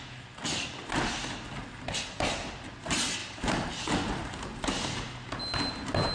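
Repeated strikes landing on a free-standing heavy punching bag: about a dozen thuds in quick, uneven succession, each echoing briefly.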